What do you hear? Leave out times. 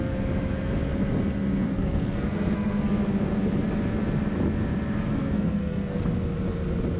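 Vehicle engine running steadily under way, with heavy travel noise.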